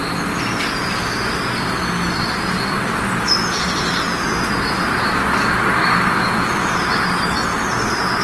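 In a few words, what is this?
birds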